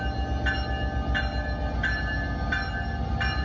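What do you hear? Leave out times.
NJ Transit PL42AC locomotive's EMD 16-710 two-stroke diesel running under load as it pulls a commuter train away from a standstill.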